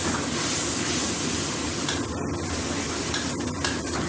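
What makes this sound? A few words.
frying food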